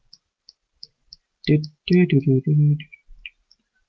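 A few light, high clicks, about three a second, then a man's wordless voice for about a second, in short syllables.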